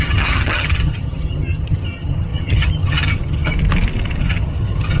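Bicycle rattling and clinking as it is ridden, over a steady low rumble of tyres and wind, with a louder clatter about half a second in. A few short high chirps come about one and a half seconds in.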